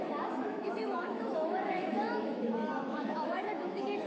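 Speech only: a woman talking without pause.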